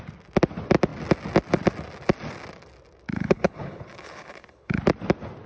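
A 188-shot firework cake firing: sharp launch thumps and bursting reports come in rapid volleys, with fresh volleys starting suddenly about three seconds in and again about four and a half seconds in.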